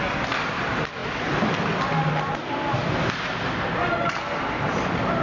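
Ice hockey play in an indoor rink: skates scraping the ice over a steady hiss, with several sharp clacks of sticks and puck and voices calling out.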